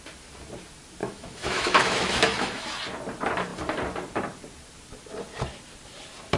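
A brown kraft-paper shopping bag rustling for over a second as something is pulled out of it, then scattered light clicks and two sharp knocks of a hard plastic step stool being handled near the end.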